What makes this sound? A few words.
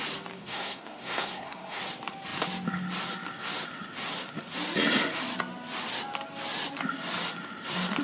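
airbrush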